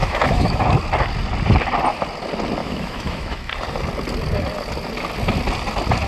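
Mountain bike descending a dry, dusty dirt trail at speed: wind on the microphone, tyres running over loose dirt and stones, and scattered knocks and rattles from the bike over bumps.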